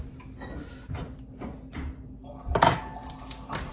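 Light kitchen clatter: a string of soft knocks and clicks of dishes or utensils being handled, with a louder clink that rings briefly about two and a half seconds in.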